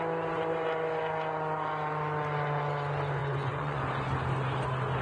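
Red Team Oracle aerobatic biplane's piston engine and propeller droning overhead. The pitch slides slowly lower as the plane pulls up and climbs away.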